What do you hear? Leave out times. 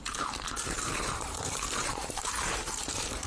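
Refrozen freezer frost being bitten and chewed.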